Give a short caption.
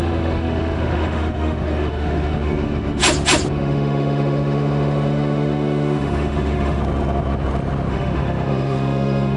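Yamaha MT-09's 847 cc inline-three running through an Akrapovic carbon full-system exhaust with no dB killer, while riding.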